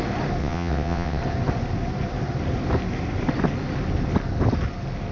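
Wind buffeting the microphone on a moving tour boat, over the steady running of the boat's engine and the rush of churned water alongside the hull.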